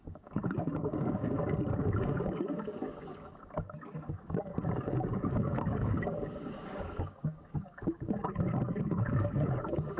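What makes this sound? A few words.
water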